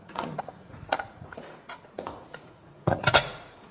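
Scattered light knocks and clinks of kitchen utensils, a knife and plate handled on a wooden cutting board, with a louder clatter about three seconds in.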